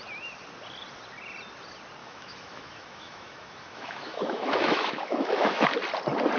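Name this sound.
river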